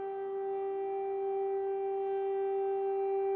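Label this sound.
air-raid siren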